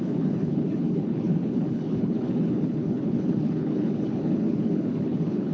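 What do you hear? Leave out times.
Cabin noise of a Boeing 737-400 climbing after takeoff: a loud, steady low roar.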